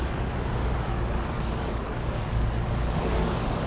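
Steady noise of road traffic, cars and vans passing on a multi-lane city road, with a constant low rumble.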